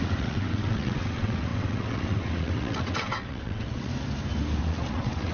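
Steady low rumble of street traffic and engines, with a couple of brief clatters a little past the middle.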